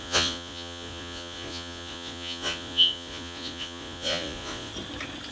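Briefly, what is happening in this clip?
Metal slotted spoon clinking and scraping against a stainless steel pot while fried plantain slices are lifted out of the oil, in scattered sharp knocks over steady background noise.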